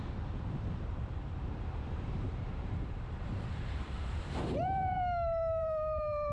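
Bicycle brake squealing from about two-thirds of the way in: one high pitch that sinks slowly as the bike slows, then stops abruptly. Wind rushes over the microphone throughout.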